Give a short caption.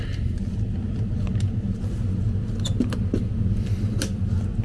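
Steady low hum of running air-conditioning equipment, with a few small metallic clicks from a brass pressure-port fitting being handled.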